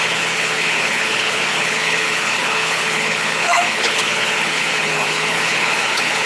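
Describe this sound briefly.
John Deere 8335 tractor heard from inside the cab while working a field: a steady engine drone, broken by a few short sharp clicks and knocks.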